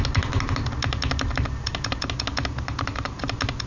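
Anne Pro 2 mechanical keyboard, a stabilized key on its right side pressed over and over, giving fast, muted clicks several times a second. The stabilizers are untuned and there might be a little ticking.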